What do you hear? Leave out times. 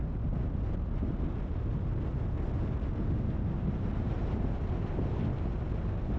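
Steady rumble of a car being driven, road and wind noise with a heavy low end and no breaks.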